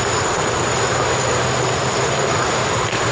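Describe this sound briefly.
A steady chorus of summer insects calling.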